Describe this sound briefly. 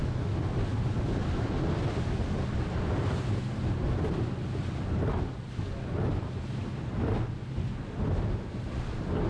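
Motorboat running, with a steady engine hum under wind buffeting the microphone and water rushing past the hull.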